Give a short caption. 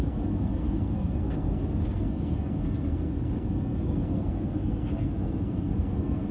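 Steady roar of an Airbus A319's jet engines and rushing air, heard inside the cabin from a window seat over the wing while descending on approach, with a faint steady high whine above it.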